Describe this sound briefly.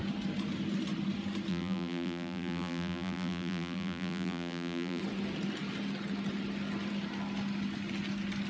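Graham Farish N gauge model diesel locomotives running on the layout's track: a steady motor hum and whir with the light rumble of small wheels on the rails.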